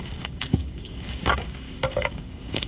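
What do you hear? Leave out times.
Dry branches being laid onto a stack of firewood, knocking sharply against each other, about six wooden knocks at irregular intervals.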